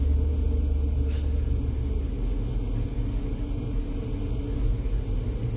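Steady low rumble of a car's engine and road noise heard from inside the cabin, a little heavier for the first two seconds.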